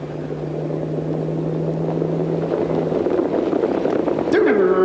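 Background noise of a harness racetrack swelling steadily louder as the field comes to the start, with a low steady hum that stops about three seconds in. Near the end the race caller's voice comes in over the public address.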